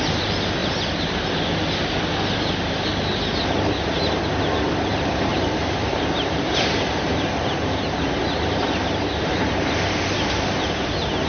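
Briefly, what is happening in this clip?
Crowds of day-old chicks peeping constantly over the steady hum of hatchery conveyor machinery.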